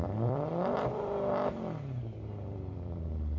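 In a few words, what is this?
car exhaust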